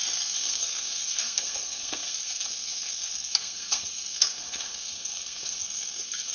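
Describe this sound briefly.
Butter sizzling as it melts and foams in a hot kadai: a steady hiss that slowly eases off, with a few brief clicks scattered through it.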